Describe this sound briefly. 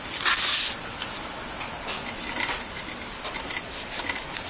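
White chalk pastel scratching over black paper.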